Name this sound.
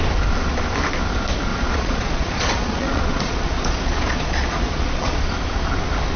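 clicks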